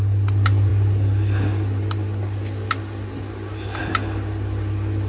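Transformer-type soldering gun humming steadily while switched on, a low mains buzz with overtones, with several short sharp clicks scattered through.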